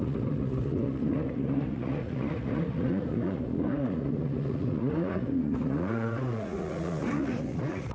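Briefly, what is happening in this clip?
Stand-up jet ski engine running hard under throttle.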